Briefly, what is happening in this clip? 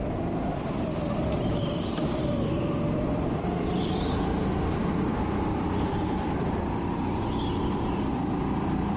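Racing kart engine heard from on board, running continuously with its pitch rising and falling as the kart speeds up and slows through the corners. Short high chirps are heard now and then.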